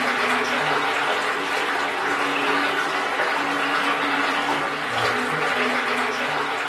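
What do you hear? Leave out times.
Water running steadily from a tap, a continuous rush.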